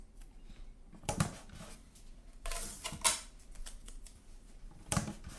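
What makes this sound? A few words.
tape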